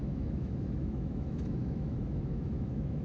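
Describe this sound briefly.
Steady low rumble of cabin noise inside an Airbus A319 airliner in flight, engine and airflow noise heard from a window seat over the wing, with a faint steady hum.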